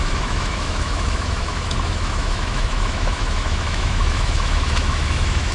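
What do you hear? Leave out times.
Steady low rumble of a portable gas stove burner under a pot of boiling gravy while raw rabbit meat is added.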